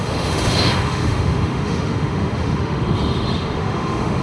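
Motor scooter riding through busy city traffic: steady engine and road noise with a dense low rumble. Two short high tones come through, about half a second in and again about three seconds in.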